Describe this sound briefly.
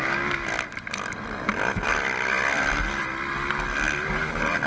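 Onboard sound of a 450cc single-cylinder four-stroke race quad's engine revving hard, its pitch climbing and dropping over and over as it accelerates, shifts and backs off, with scattered knocks as the machine hits bumps on the dirt track.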